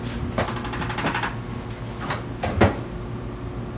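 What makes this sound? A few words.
adjusting instrument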